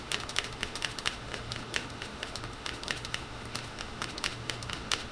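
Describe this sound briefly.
Metal knife blade clicking and scraping against a plastic tub as it scoops thick clear glaze.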